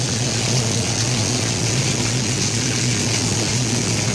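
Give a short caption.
Water falling steadily down an artificial waterfall: a constant rushing with a low rumble underneath.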